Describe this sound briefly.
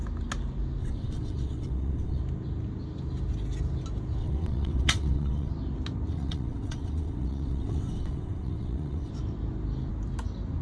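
Scattered small clicks and taps of plastic joystick parts and a screwdriver being handled.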